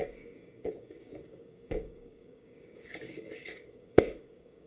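Skateboard being handled and flipped over by hand: a handful of knocks from the deck and trucks, the loudest about four seconds in. Just before it there is a brief scratchy rubbing of hands on the grip tape.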